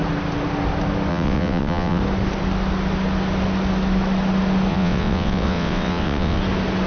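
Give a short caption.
Riding a bicycle, heard from a handlebar-mounted camera: a steady rush of wind over the microphone and tyre noise, with a steady low hum underneath.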